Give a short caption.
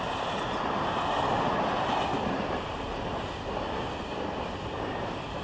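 SNCF freight train passing close by.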